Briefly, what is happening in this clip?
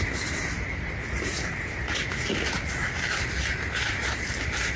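Sheets of waterproof silicon-carbide sandpaper being leafed through and handled, rustling with scattered short crackles and ticks.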